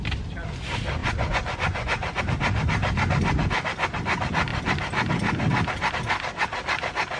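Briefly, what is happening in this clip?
A hand saw cutting dead oak wood.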